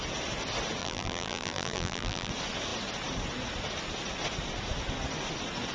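Steady rushing of Yosemite Falls, the waterfall's continuous spray and falling water.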